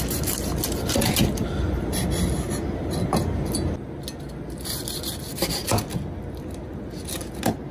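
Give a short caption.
A kitchen knife slicing through the crisp, crackly skin of a starch-coated, pan-fried chicken thigh. The blade crunches through the crust in about five cuts, each ending in a knock on the wooden cutting board. The first knock is the loudest.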